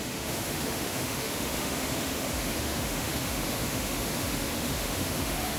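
Loud, steady rush of a waterfall, a dense roar of falling water, with its low rumble growing stronger a little before halfway.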